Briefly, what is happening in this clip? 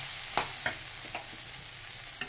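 Cooked rice being stirred in a hot metal pan of tempering with a metal spatula: a steady frying sizzle, broken by irregular sharp scrapes and clinks of the spatula against the pan.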